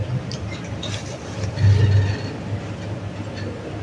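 Elevator car travelling between floors: a steady low hum from the ride, swelling briefly about two seconds in.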